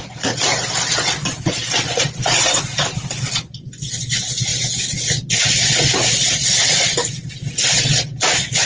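Thin clear plastic cap crinkling and rustling in irregular bursts as it is pulled over damp, conditioned hair and adjusted by hand.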